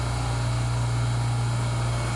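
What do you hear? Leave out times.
Loud, steady hum and hiss of a running dual-temp refrigeration compressor rack, with a strong constant low drone.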